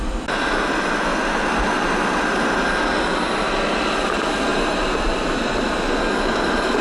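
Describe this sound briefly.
Amarey A900 robot vacuum running.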